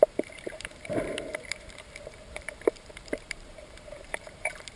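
Muffled underwater sound picked up through a camera's waterproof housing in shallow water: a steady hiss of moving water, a brief surge of sloshing about a second in, and scattered sharp clicks and knocks.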